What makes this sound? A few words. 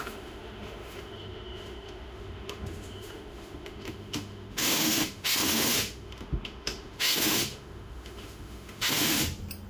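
cordless drill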